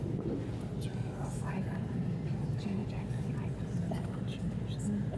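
Soft whispered or murmured talk over low room hum, with a few faint clicks and rustles.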